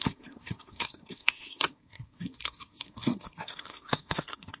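Irregular crackling and clicking as the plastic back cover of a Droid Turbo 2 is pulled up and peeled away from its adhesive.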